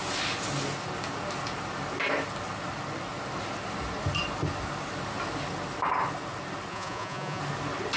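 Metal kitchenware clanking against pots and pans four times, the loudest about five and a half seconds in, over a steady faint hiss.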